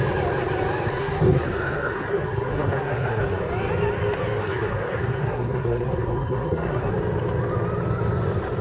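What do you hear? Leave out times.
Electric scale RC crawler trucks driving slowly over loose gravel: a steady motor-and-gear whine with small clicks of stones.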